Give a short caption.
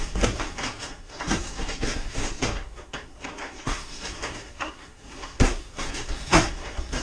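Repeated strikes landing on a hanging heavy punching bag.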